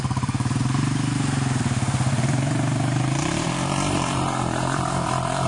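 Yamaha Raptor quad's single-cylinder engine idling with an even pulse, then revving about three and a half seconds in as the quad drives through shallow water, with splashing.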